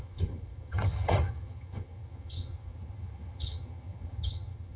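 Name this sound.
espresso machine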